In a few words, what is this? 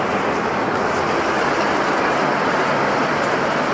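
rain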